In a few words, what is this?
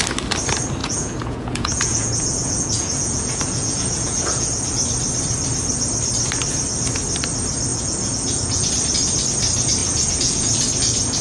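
hiss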